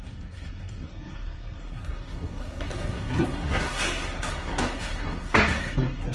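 Wind and ship noise aboard a container ship in a storm, on a handheld phone: a steady low rumble, with rushing gusts from about three and a half seconds in and the loudest gust about five and a half seconds in.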